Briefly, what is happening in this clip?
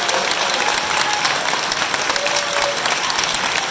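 Audience applauding, with a few voices calling out over the clapping.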